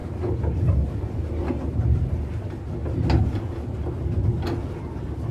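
Swan boat moving across the water: a steady low rumble with a sharp click or knock every second or so.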